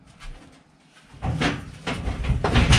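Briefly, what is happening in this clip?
Irregular knocks, bumps and rattles of things being handled and moved about.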